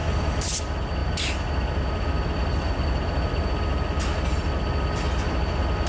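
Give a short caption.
Reading & Northern diesel locomotive No. 2531 idling.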